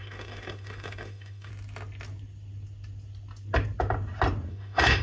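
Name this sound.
water pouring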